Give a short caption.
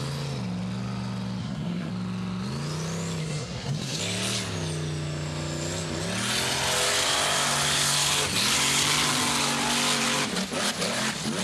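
Off-road racing buggy's engine revving hard under load on a steep dirt hill climb, its pitch rising and falling again and again with the throttle.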